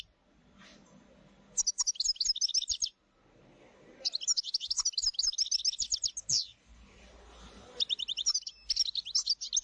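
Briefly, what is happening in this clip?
European goldfinch singing: five phrases of rapid, high trills separated by short pauses.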